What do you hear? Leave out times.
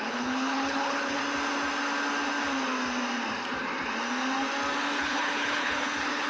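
Electric countertop blender running at full power, blending red pepper, onion and uziza seed with a little water.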